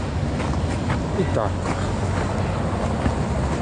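Steady low rumble of outdoor city background noise. A man says a couple of words briefly about one and a half seconds in.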